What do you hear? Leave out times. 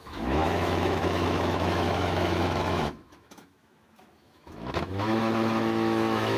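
QT6-15 concrete block making machine cycling.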